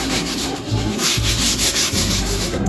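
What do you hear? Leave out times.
Hand sanding.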